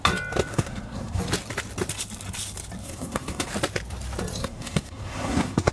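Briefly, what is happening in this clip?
Thin split kindling sticks knocking and clattering against each other and the metal firebox as they are stacked into a wood-burning stove, a run of irregular wooden clicks and taps.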